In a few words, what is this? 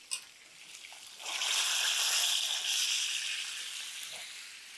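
frying fish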